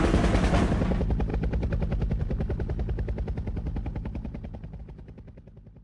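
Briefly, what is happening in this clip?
Helicopter rotor chop.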